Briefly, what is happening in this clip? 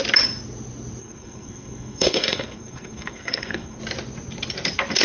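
Metal tools clinking and rattling against each other.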